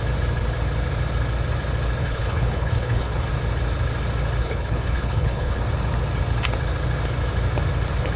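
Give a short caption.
Steady low mechanical rumble with a faint constant hum, like an engine idling, holding an even level throughout.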